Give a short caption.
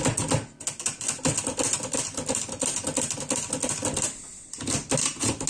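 Chevron portable manual typewriter being typed on: quick runs of sharp key strikes in about six bursts, separated by short pauses.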